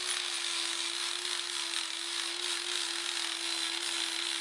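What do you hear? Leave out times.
Handheld angle grinder running and grinding on the sled's steel frame: a steady high motor whine over a harsh grinding hiss.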